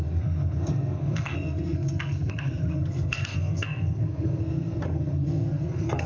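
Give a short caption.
Scattered knocks and clinks of a wooden rolling pin and kitchen utensils against a wooden chopping board, over a loud steady low drone.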